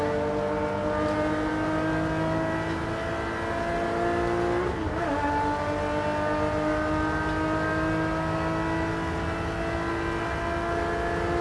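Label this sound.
race car engine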